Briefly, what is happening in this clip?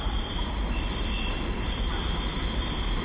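Freight train headed by Taiwan Railway E200-series electric locomotives approaching, its low rumble growing steadily louder.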